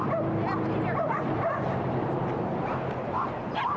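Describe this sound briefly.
Dogs barking over and over in short, frequent barks, with people talking in the background.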